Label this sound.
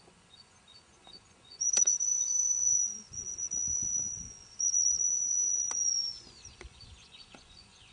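dog whistle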